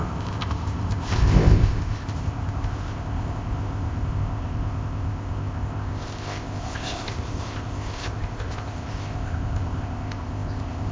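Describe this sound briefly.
A steady low hum runs throughout, under intermittent rustling and light clicks of takeout food being handled.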